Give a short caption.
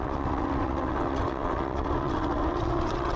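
Kaabo Wolf Warrior electric scooter riding on its dual hub motors under a Flipsky FT85BD controller.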